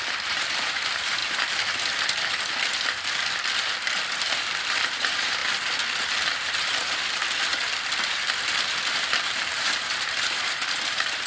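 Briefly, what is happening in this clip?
Many glass marbles rolling and clattering through a plastic marble run, circling its funnels and dropping through the chutes: a steady, dense rattle of fine clicks.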